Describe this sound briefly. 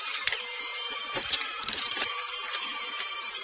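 A brush scrubbing a metal hole punch on a metal work surface: irregular scratchy strokes with many light clicks and taps, over a faint steady hiss.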